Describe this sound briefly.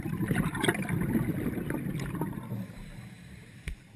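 Scuba diver's exhaled bubbles from the regulator, heard underwater.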